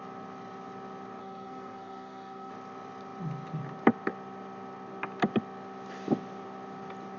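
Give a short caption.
Steady electrical hum made of several fixed tones.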